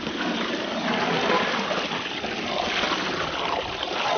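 Beef broth poured in a thick, steady stream into a large pot of spiced chickpea mixture, splashing as it fills.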